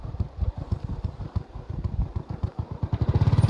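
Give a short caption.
Small motorcycle engine running steadily under way.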